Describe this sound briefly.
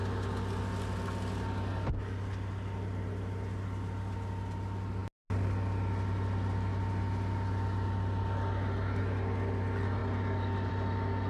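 Tractor engine running steadily under way, with a strong low hum.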